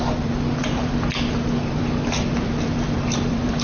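Close-miked chewing of fried food: soft wet mouth clicks about twice a second, one louder about one and a half seconds in.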